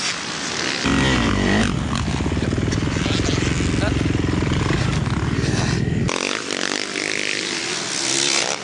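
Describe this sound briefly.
Motocross dirt bike engines revving up and down through the gears as riders go round a dirt track, in several short cuts.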